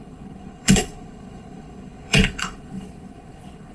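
A few separate keystrokes on a computer keyboard: one sharp click about a second in, two close together about two and a half seconds in, and a faint one near the end.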